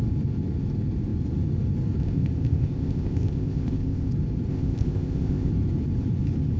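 Steady low rumble inside a Boeing 787 cabin: its engines and the airflow during the takeoff.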